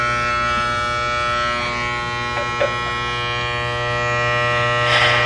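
Corded electric hair clippers running with a steady buzz as they shave off a man's beard, with a brief hiss about four and a half seconds in.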